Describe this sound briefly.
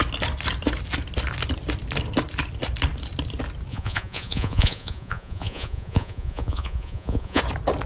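Close-miked chewing of a mouthful of spicy octopus, a steady run of wet clicks and crunches.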